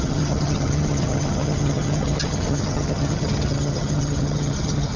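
BAD-12 Gyrotrainer gyroplane's engine running with a steady low drone, heard from inside the cockpit as it moves along the runway. One sharp click comes about two seconds in.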